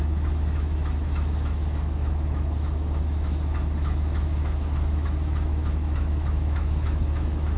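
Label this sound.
diesel locomotive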